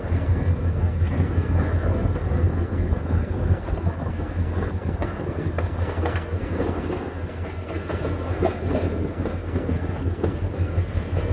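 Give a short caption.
EMD GT26CW diesel locomotive, its 16-cylinder two-stroke engine working under load as it accelerates a passenger train away, with the wheels rolling over the track.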